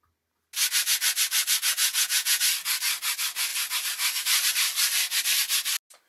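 Hand scrubbing of a metal stove part: fast, even rubbing strokes, about six a second, starting just under a second in.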